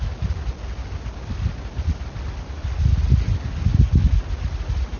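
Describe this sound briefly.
Hands working a nylon zip tie around a wire on a control stick: irregular low rustling and thumps of handling.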